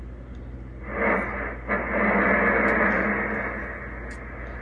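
Static hiss from a Drake R-4B receiver's loudspeaker as the tuning dial is worked. The hiss comes up about a second in, cuts out for an instant shortly after, dips around four seconds and comes back near the end, over a faint steady hum.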